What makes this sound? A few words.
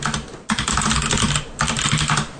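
keyboard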